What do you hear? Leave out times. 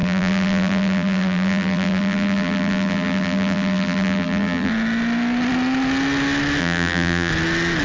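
Sport bike engine running at high revs on track, seen from the rider's seat.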